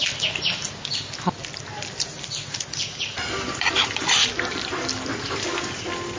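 Hands mashing and mixing pangas fish bhorta with mustard oil, making short irregular clicks; the sharpest comes about three and a half seconds in. A faint wavering background sound runs through the second half.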